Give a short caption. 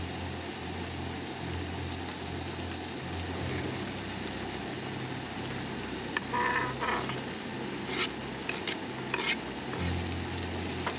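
Diced onions and garlic sizzling steadily in a frying pan on a two-burner camp stove.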